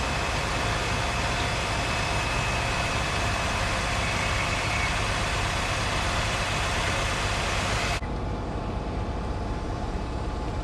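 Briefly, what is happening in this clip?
Fire engines running steadily, a loud low drone with steady hums.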